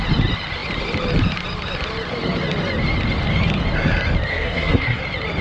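Wind buffeting the microphone, with a spinning reel being cranked steadily to bring in a hooked fish. A single sharp click about four and a half seconds in.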